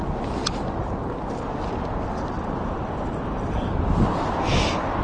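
Steady wind rumble buffeting the microphone, with a single sharp click about half a second in and a brief rustle about four and a half seconds in.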